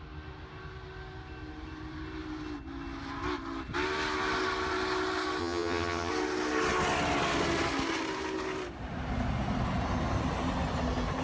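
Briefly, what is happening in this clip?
Union Pacific No. 844, a 4-8-4 steam locomotive, blowing its chime whistle in one long blast with a couple of brief breaks as it approaches and passes at speed.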